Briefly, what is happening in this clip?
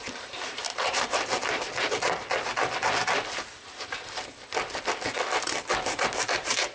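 Knife blade sawing back and forth through the upper of a Nike LeBron basketball shoe, fast rasping strokes with the material tearing, in three long spells with quieter handling of the shoe between them.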